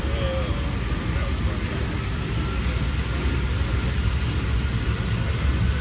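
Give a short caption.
Cabin noise of a McDonnell Douglas MD-90 heard inside the cabin over the wing as it taxis onto the runway: a steady low rumble from its rear-mounted IAE V2500 engines.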